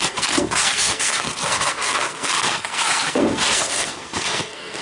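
Paper towel rubbing and crinkling in repeated wiping strokes over the ground steel face of a milling-machine vise base.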